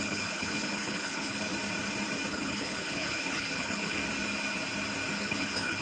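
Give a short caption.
Lathe running while a carbide tool cuts a 1.4301 (304) stainless steel pipe: a steady machine drone with a steady high tone from the cut over it.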